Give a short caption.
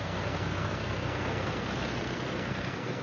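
Diesel farm tractors, vintage and modern, running as they drive past in a line.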